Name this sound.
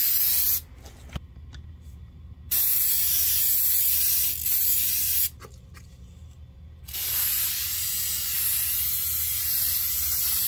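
sprayer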